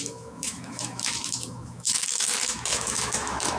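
Small clear plastic packet crinkling in the fingers as it is handled and opened: a few light clicks, then a sudden burst of crackling about one and a half seconds in that carries on more softly.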